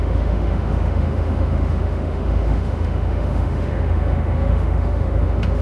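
Fishing boat's engine running steadily: a low rumble with a faint steady hum over it. There is a single light click about five and a half seconds in.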